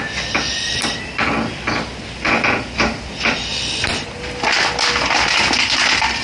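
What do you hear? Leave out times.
Small clicks and snips of a toenail nipper working at an ingrown toenail.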